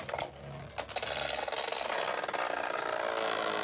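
Two Beyblade tops spinning in a plastic stadium. They knock sharply against each other and the walls in the first second. After that their tips make a steady whirring rattle on the plastic floor that grows louder, with a whine slowly falling in pitch near the end as they lose speed.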